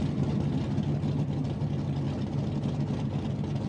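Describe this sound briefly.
Outlaw 4x4 pulling truck's engine revving up and held at high rpm under full throttle as it drags the sled.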